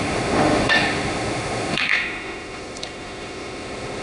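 Snooker break-off: one sharp, ringing click of balls about a second in, then two quick knocks about a second later as the balls come off the cushions.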